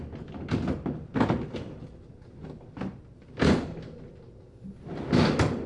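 Plastic freezer bin knocking and scraping as it is lowered into a Whirlpool refrigerator's bottom freezer drawer, then the drawer sliding shut with louder knocks near the end.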